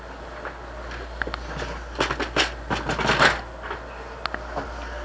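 Small items being picked up and moved around on a desk while tidying: rustling and light clatter, busiest in the middle, with scattered clicks.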